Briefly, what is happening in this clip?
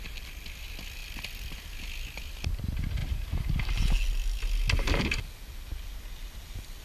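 Cyclocross bikes ridden over a dirt course.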